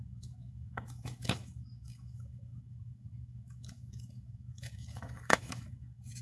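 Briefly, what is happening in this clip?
Hands handling a plastic CD jewel case and its paper insert and lyric booklet: paper rustling and sharp plastic clicks.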